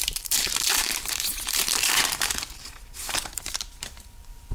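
A trading-card pack's wrapper being torn open and crinkled by hand, busiest over the first couple of seconds, then a shorter rustle a little after three seconds as the cards are slid out.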